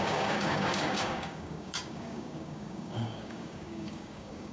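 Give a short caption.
Adjustable wrench scraping and clicking against a bicycle's front V-brake as the brake is worked open.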